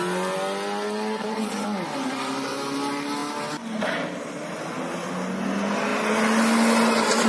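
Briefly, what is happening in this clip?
A car engine accelerating hard on a drag strip. Its note climbs in pitch and falls back at the gear changes, several times over.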